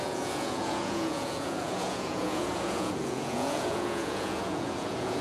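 Several non-winged 360 sprint car V8 engines racing on a dirt oval, their pitches rising and falling over one another as the cars lift and get back on the throttle through the turns.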